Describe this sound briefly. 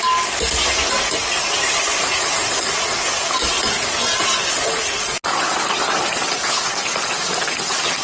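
Chickpea masala bubbling and sizzling in a metal pan while a wooden spatula stirs through it, with scattered light knocks and scrapes of the spatula against the pan.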